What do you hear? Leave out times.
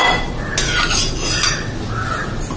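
Metal spoon clinking against a small stainless-steel bowl as chopped tomato is scooped out: a few sharp clinks.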